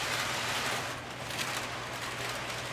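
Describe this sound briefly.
O scale model train, a steam locomotive pulling freight cars, rolling along its track with a steady rushing rumble.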